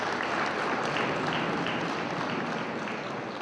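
Audience applauding, loudest at first and gradually dying away.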